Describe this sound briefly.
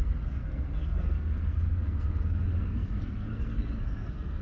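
Distant city road traffic: a steady low rumble with the hiss of cars going by.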